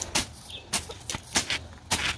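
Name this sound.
machete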